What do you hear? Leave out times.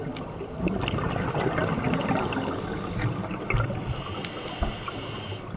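Scuba regulator breathing heard underwater.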